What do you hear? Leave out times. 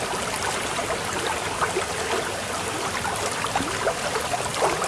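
Steady running water, trickling and splashing evenly throughout.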